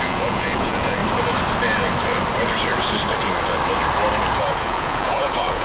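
A loud, steady rush of noise with indistinct voices underneath.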